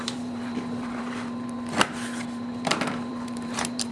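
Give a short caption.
Steady hum of workshop machinery, with a handful of sharp knocks and the rustle of paper templates being handled and laid out on a wooden bench.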